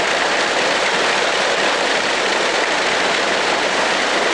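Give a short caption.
Wright R-3350 eighteen-cylinder radial engines of a Lockheed L-1049 Super Constellation running steadily just after start, a loud dense engine noise that holds level throughout.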